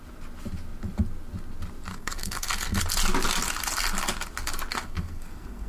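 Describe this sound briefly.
Trading-card packs being handled: foil wrappers crinkling and tearing open, with many quick light clicks of cards being flipped and slid through by hand.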